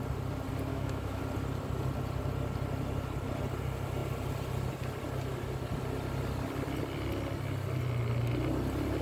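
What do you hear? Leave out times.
Small motorcycle engine running steadily at low road speed, with wind and road noise.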